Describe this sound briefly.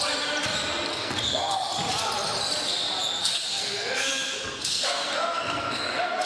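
Live sound of an indoor basketball game: a basketball bouncing on a hardwood gym floor, with short sharp squeaks and players' voices calling out, echoing in the hall.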